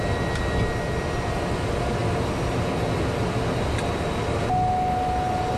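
Steady cockpit noise of a Cessna 208B Grand Caravan's turboprop engine and propeller as the aircraft rolls on the ground after landing. A thin steady tone sounds for just over a second about four and a half seconds in.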